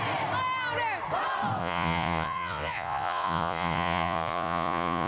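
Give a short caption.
A crowd of high school students in a gym screaming and cheering, with repeated whooping yells rising and falling.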